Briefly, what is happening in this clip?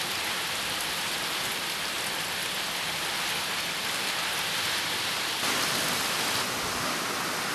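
Heavy hurricane rain falling steadily, with water pouring off a roof edge.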